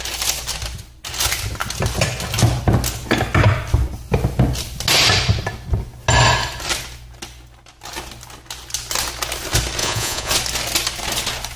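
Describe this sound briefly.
Parchment paper crinkling and rustling while a tortilla press is worked by hand.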